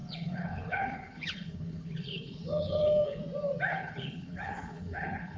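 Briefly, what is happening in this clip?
Short pitched animal calls.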